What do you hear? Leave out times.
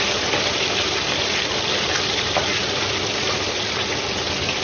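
Turmeric-marinated pomfret fish pieces sizzling steadily as they fry in hot oil in a pan.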